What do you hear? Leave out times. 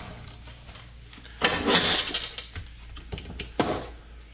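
Handling sounds at a stopped wood lathe: sharp metal clicks and knocks as a four-jaw chuck is threaded onto the headstock spindle and a green walnut bowl blank is handled against it, with several rustling scrapes in between, over a low steady hum.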